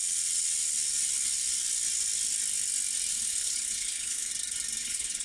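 Freehub of a Retrospec aero bicycle wheel ratcheting as the wheel spins freely: a fast, even run of clicks that slows into separate ticks and fades toward the end as the wheel coasts down.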